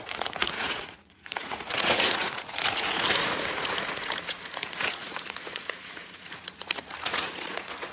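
Dried beans poured from a plastic bag onto parchment paper in a pie crust as pie weights: the bag crinkling and the beans pattering onto the paper, with a short pause about one and a half seconds in.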